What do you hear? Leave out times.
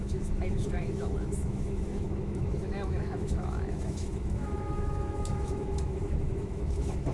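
Interior running noise of a passenger train carriage in motion: a steady low rumble with a constant hum. Scattered small clicks and rustles of a cardboard lunch box and its packets being handled sit on top.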